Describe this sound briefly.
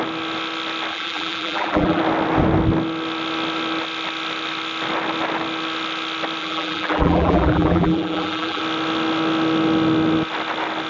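Light aircraft engine and propeller droning steadily at a constant pitch, heard in the cockpit.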